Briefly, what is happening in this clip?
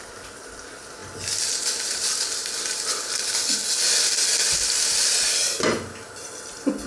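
A stainless steel saucepan lid lifted off with a few metal clanks.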